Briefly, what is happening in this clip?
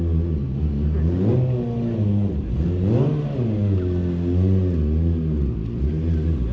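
Stunt motorcycle engine revving, its pitch rising and falling over and over as the rider works the throttle.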